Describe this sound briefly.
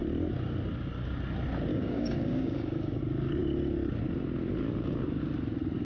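KTM off-road motorcycle engine under hard riding.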